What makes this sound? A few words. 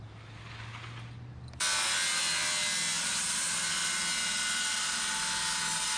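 circular saw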